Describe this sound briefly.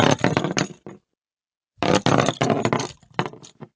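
Small hard pieces clinking and clattering together in bursts as hands work across the foley table's tile and pebble surface.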